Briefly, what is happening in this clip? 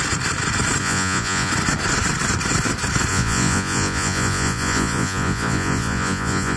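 Coleman 530 single-burner liquid-fuel stove burning with a steady rushing noise just after lighting, while it is still warming up and flaring tall and yellow.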